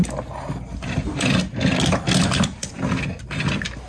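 Hard plastic toy vehicle and action figures being handled: a run of clicks, knocks and rattles as parts are turned and pressed together, the loudest knock a little past two seconds in.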